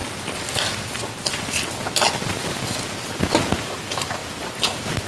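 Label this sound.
fried chicken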